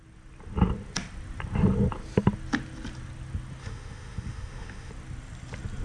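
Hard plastic carrying case being handled and opened: scraping and a few sharp plastic clicks in the first three seconds, then quieter rubbing, over a faint steady low hum.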